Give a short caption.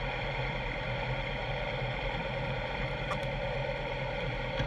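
Motorcycle engine running steadily at low speed through slow rally traffic, with an even, unchanging engine note.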